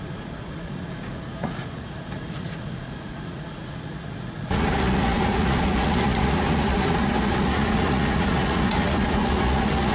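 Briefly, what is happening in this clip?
Kitchen work sounds: scattered clinks of dishes, glass and utensils over a low steady hum.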